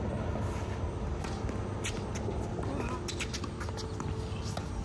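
Tennis ball struck by racket strings and bouncing on a hard court during a point: a string of sharp pops, the loudest about one and a half seconds in, with a cluster around three seconds in.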